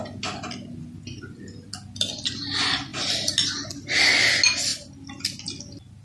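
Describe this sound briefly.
Metal spoons and forks clinking and scraping against ceramic bowls as people eat, in scattered light taps with a few louder clinks.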